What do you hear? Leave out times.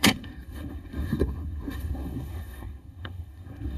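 Handling noise as the camera is carried over the boat's hardtop: a low rustle broken by a few sharp knocks and clatters.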